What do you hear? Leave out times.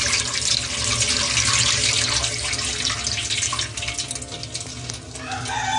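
Cold tap water running and splashing onto boiled macaroni in a plastic colander in a steel sink, rinsing and cooling the pasta.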